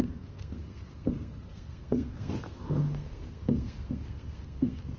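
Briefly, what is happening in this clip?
Marker pen writing on a whiteboard.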